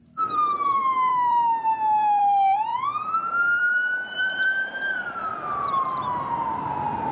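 Police car siren wailing: a single pitched tone that starts just under half a second in, slides slowly down, rises over about two seconds, then slides down again.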